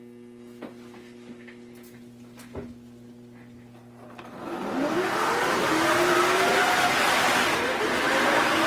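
A steady electrical hum with a few small clicks. About four and a half seconds in, the Class 251 Blue Pullman model train's electric motor starts up loudly, with a whirring whine that rises in pitch as the train pulls away along the track.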